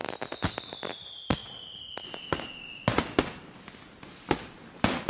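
Fireworks going off: a series of sharp bangs, the loudest coming in the second half. Under the first bangs a high whistle slides slowly downward in pitch for about three seconds.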